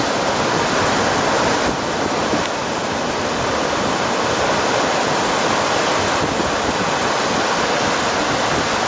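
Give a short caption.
Steady rush of sea surf washing over a shallow reef, with wind on the microphone.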